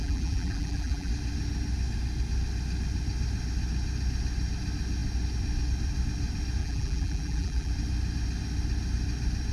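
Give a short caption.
Ford F550 bucket truck's engine idling steadily while its hydraulic aerial boom is being moved, a constant low hum with thin steady whining tones above it.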